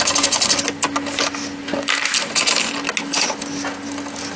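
Hand ratchet with an extension clicking as it backs out a hood-latch screw: a fast run of clicks in the first second, then a few shorter spurts.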